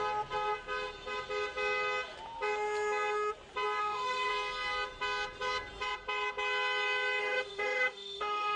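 Car horns sounding in long, held blasts with short breaks between them, two horn notes sounding together; celebratory honking from a procession of cars.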